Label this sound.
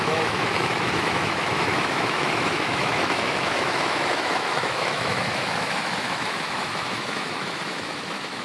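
rain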